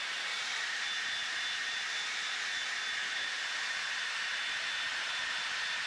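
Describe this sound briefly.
Steady jet noise inside an F/A-18 cockpit in flight: an even hiss with a faint, thin, steady whine over it.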